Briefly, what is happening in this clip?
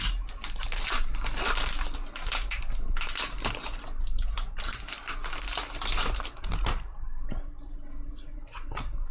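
Foil trading-card pack wrappers being torn open and crinkled by hand, with cards rustling as they are handled and flipped through.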